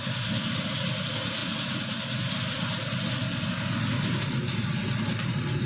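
Nut chopping machine running, its vibrating grading sieve shaking chopped nut pieces along and out of the outlet chutes: a steady mechanical rumble with a broad hiss.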